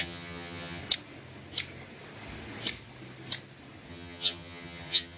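A cucak koreng (striated grassbird) giving short, sharp ticking call notes, seven in all, irregularly spaced, over a faint steady low hum.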